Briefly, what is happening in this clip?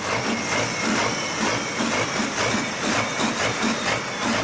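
Diesel engines of modified pulling tractors idling and running at low revs, a steady rapid pulsing with a thin high whine above it that wavers in pitch.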